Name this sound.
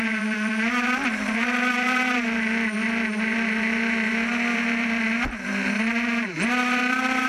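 drone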